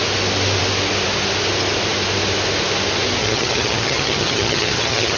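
Heavy water rushing out under a dam's roller spillway gates into churning whitewater: a steady, even rush.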